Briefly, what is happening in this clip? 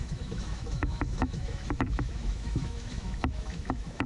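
Kayak out on the water: a steady low rumble of water and wind.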